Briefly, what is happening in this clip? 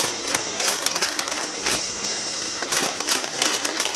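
A large crowd drumming together on djembes with their hands: a dense, continuous clatter of many hand strikes, with louder beats standing out now and then.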